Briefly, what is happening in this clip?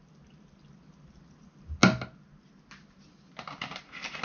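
A few sharp knocks of bottle and glass.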